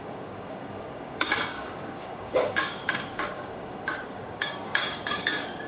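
A clear container and spatula tapping and clinking against a stainless steel mixing bowl as flour is scraped in: about a dozen sharp, irregular knocks, the first about a second in and most in the second half.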